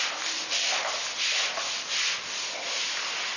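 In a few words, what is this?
footsteps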